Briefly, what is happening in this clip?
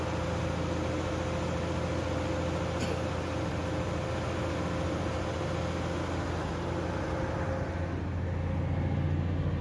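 Unimog truck under way on a dirt track.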